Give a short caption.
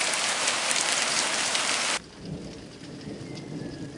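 Heavy summer rain falling steadily on a garden and a hard tabletop.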